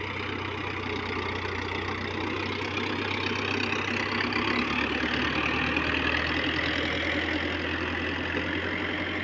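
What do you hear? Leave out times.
New Holland farm tractor's diesel engine working under load as it pulls a ridger through soil.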